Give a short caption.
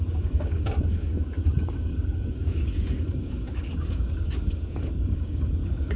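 Steady low rumble aboard a small motorboat, with scattered light clicks and knocks.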